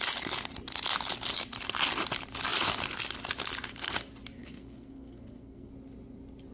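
Foil trading-card pack wrapper being torn open and crinkled by hand, a dense crackling that stops about four and a half seconds in.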